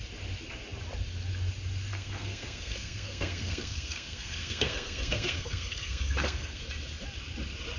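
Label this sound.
wind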